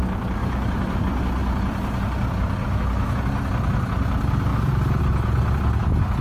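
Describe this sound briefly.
Heavy diesel engine of earthmoving machinery running steadily.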